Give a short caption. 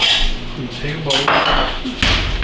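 A spoon clattering and scraping in a plastic mixing bowl as a sauced meat mixture is stirred: a run of knocks and scrapes.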